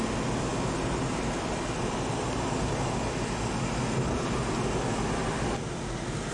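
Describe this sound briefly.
Steady road and engine noise heard inside a moving car's cabin: a continuous rumble of tyres and engine at highway speed.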